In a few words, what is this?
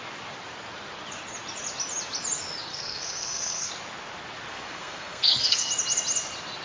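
bird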